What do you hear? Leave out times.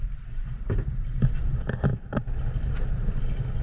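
Small boat's motor rumbling low and steady.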